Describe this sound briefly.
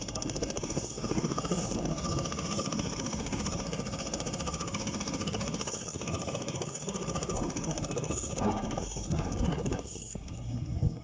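Diesel engine of a JCB backhoe loader running steadily, with occasional knocks from the machine working on the roof.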